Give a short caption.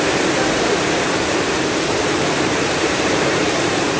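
Heavy rain pouring down steadily onto a street, an even, unbroken rush.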